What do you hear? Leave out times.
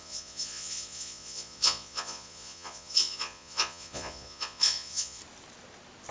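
Small metallic clicks, clinks and scrapes of a gloved hand and tools handling and screwing the valve-adjustment cap back onto a Honda XR70R cylinder head.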